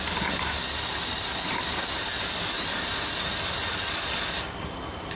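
Lepin L motor whirring as it drives a Lego Technic crane winch through its gears, hoisting a bucket of bricks. It runs steadily for about four and a half seconds, stops, and starts again just before the end.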